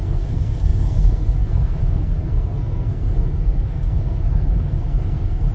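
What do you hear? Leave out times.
Steady low rumble of a car driving slowly, heard from inside the cabin.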